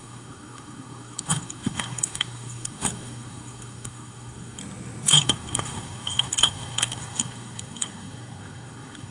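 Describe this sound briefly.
Plastic HO slot-car truck body being handled, tipped and set back down on a plastic track, giving scattered light clicks and taps.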